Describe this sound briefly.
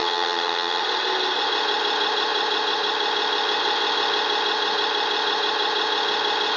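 Simulated diesel engine idling steadily with a rattle, as played by an RC construction model's engine sound module.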